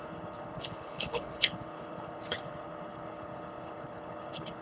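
Light clicks and a short scrape of a screwdriver backing off the gib adjusting screw on a CNC mill, over a faint steady hum.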